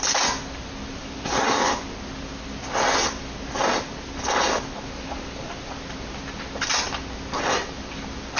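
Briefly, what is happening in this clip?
Close-up eating sounds: small clicks of chopsticks and chewing.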